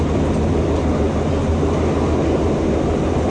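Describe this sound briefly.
A moving train heard from inside the carriage: a steady rumble of wheels on rail.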